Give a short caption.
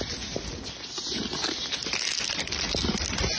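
Crinkly plastic snack packaging being torn and crumpled as macaques rummage and bite at it.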